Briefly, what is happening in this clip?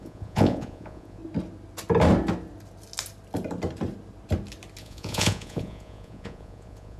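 Kitchen knife knocking and clicking on a wooden cutting board as garlic cloves are peeled and cut.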